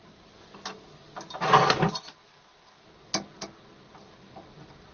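Small handling noises from fitting the wires into a brass lamp holder: a brief rustle about two seconds in, then a couple of light metallic clicks as a small screwdriver is set to the holder.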